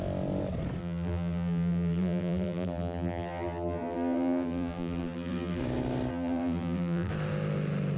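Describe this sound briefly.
Supermoto pitbike's small single-cylinder engine at racing speed, revving hard: the pitch climbs steeply through each gear and drops back on the shifts and when braking into corners, over and over.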